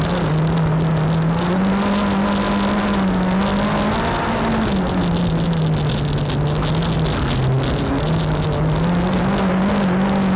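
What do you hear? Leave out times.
Renault Clio 1.8 16v four-cylinder engine under hard driving, heard from inside the stripped cabin.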